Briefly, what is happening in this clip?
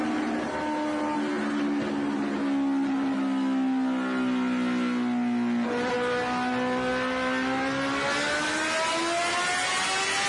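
Kawasaki Ninja H2R's supercharged 998 cc inline-four running on a roller dyno, the rear wheel driving the drum.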